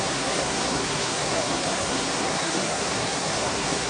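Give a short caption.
Rushing water of a creek waterfall: a steady, even hiss of falling water.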